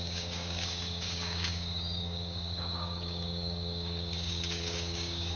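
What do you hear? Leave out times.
Crickets calling in a steady, unbroken high trill, over a constant low hum.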